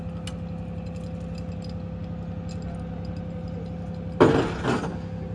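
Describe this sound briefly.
Crane truck's engine idling steadily.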